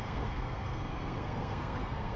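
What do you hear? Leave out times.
Steady ride noise from a motorcycle on the move: the low running of the Yamaha R15 V3's single-cylinder engine mixed with wind rush on the helmet microphone, even and unbroken throughout.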